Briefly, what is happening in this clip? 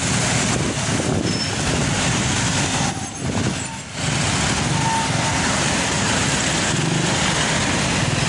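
Street traffic noise of cars, vans and trucks with engines running in slow, congested city traffic.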